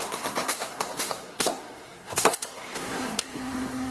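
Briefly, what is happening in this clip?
Richpeace CNC pattern sewing machine stitching a quilted pattern into leather seat material, its needle running in a fast, even rhythm.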